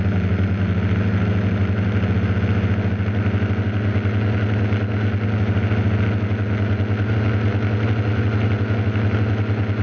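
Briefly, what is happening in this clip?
Quadcopter's electric motors and propellers humming steadily, picked up by the GoPro mounted on the craft.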